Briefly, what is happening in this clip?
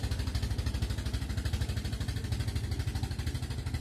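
Pieces of grass carp frying in hot oil in an iron karahi, a steady sizzle.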